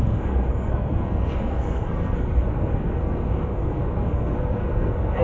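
Steady low rumble of city street traffic with a faint steady hum in it; a voice begins briefly near the end.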